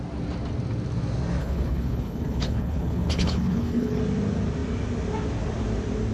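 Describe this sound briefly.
A steady low rumble, with a few light clicks and taps from the plastic panels and parts of a Canon copier being handled.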